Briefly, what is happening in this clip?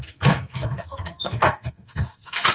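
Hand-cranked die-cutting machine running a stitched die and cardstock through between its cutting plates: a run of irregular clicks, knocks and rattles.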